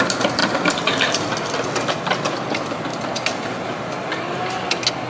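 Light, irregular metallic clicks and ticks of small hardware, a nut and washer being worked by hand onto a strut bar mounting bolt behind the strut tower, over steady background noise.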